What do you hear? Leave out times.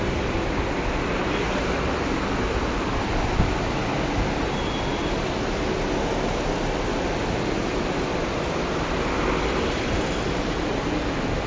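A steady, even rushing noise with no distinct events, like the hum of a busy room.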